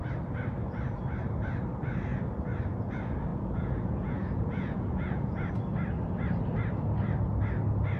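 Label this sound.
bird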